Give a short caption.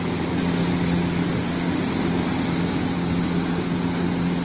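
Small boat engine idling steadily at one unchanging pitch, over the wash of small waves on the beach.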